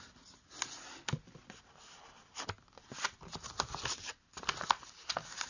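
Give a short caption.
A sheet of A5 copy paper being folded and creased by hand on a tabletop: irregular rustling and crinkling with many short, sharp strokes as the folds are pressed down.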